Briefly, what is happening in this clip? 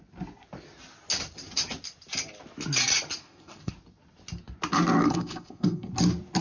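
Steel screw clamps being handled and tightened down onto a wooden caul: irregular metallic clicks, knocks and rattles in bursts, with quieter handling noise between.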